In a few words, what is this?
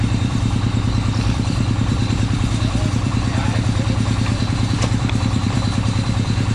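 drilling rig engine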